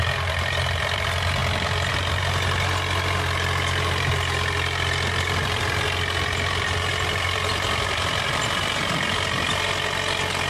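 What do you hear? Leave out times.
Old tractor's diesel engine running steadily under load while pulling a disc harrow.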